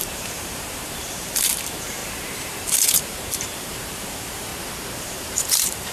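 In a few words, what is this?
cicada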